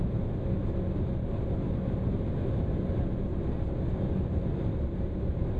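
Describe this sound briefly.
Cabin noise of an Embraer E195 airliner taxiing, heard from a seat over the wing: its General Electric CF34-10E turbofans at low taxi power with the cabin air system, a steady rumble carrying a steady hum.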